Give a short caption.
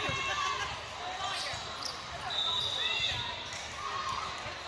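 Volleyball being played in a large, echoing gym: many overlapping voices of players and spectators talking and calling, with frequent ball hits and bounces and a few brief, high sneaker squeaks on the court.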